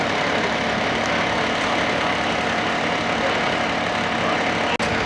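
Fire engine idling, a steady engine drone with no change, with a brief dropout near the end.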